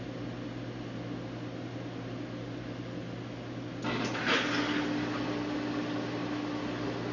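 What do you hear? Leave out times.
Steady low machinery hum in a rail car's stainless-steel kitchen.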